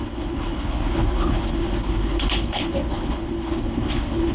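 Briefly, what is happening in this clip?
Chopped roasted eggplant being stirred into a flour-and-butter roux in a frying pan with a silicone spatula, the mixture sizzling steadily. A few sharp clicks come from the spatula knocking against the pan.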